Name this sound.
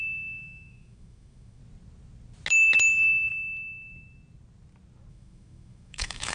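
notification ding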